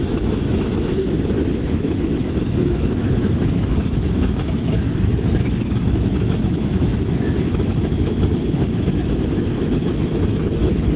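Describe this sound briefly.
Freight cars of a mixed freight train, covered hoppers and boxcars, rolling past: a steady, unbroken noise of steel wheels on the rails, heaviest in the low end.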